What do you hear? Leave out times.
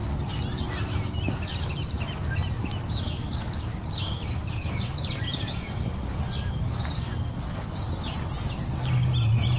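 Many small songbirds chirping and calling in short, scattered notes over a steady low rumble of background noise.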